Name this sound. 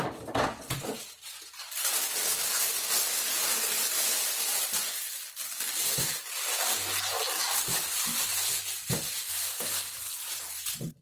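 tap water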